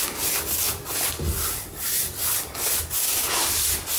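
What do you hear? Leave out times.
Paintbrush spreading clear satin finish along a rough, hand-hewn wooden beam.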